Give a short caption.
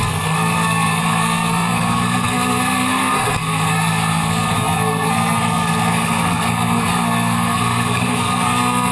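Mini Miglia race car's A-series four-cylinder engine running hard at high revs, heard from inside the cockpit. Its pitch drops and climbs again several times.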